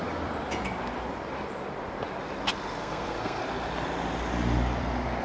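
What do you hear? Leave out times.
Outdoor town ambience of road traffic.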